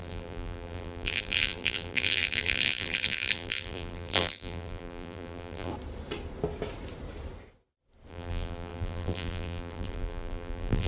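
Hands handling a rusty pendant motor and its flex shaft: scattered metal clicks and clinks, with a dense scratchy rubbing stretch about one and a half seconds in and a sharp click near the middle. The sound breaks off briefly about seven and a half seconds in, then the handling clicks go on.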